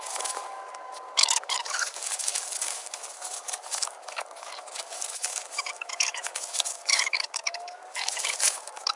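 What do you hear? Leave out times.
Dry leaf litter crackling and rustling in irregular bursts of clicks as a deer carcass is cut open with a knife and handled and shifted on the forest floor during field dressing.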